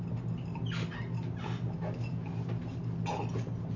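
A person sipping from a wine glass: a few soft, short sips and mouth sounds, the clearest just past the three-second mark, over a steady low hum.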